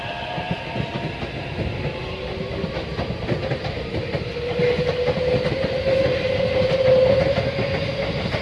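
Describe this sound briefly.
Taipei Metro C381 electric train accelerating out of a station. Its traction motors whine in tones that rise in pitch, over wheel and rail noise. The sound peaks as the cars pass.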